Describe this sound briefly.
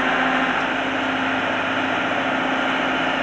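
Backhoe loader's engine running steadily under load as its hydraulic arm digs soil, with a constant hum over the engine noise.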